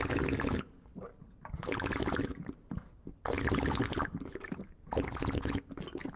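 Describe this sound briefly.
A person drinking from a water fountain.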